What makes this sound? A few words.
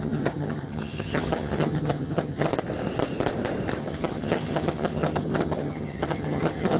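fireworks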